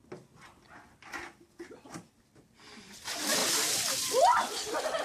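A bucket of ice water is dumped over two people, a sudden loud splashing rush of water onto them and the wooden porch steps starting about two and a half seconds in, after a few faint knocks. A short rising cry comes from one of them partway through the splash.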